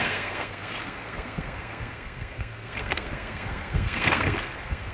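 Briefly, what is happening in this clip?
Small sea waves washing onto a beach.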